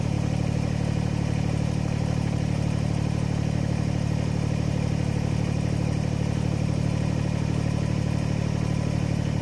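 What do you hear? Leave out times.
Kubota BX25D subcompact tractor's three-cylinder diesel engine running steadily.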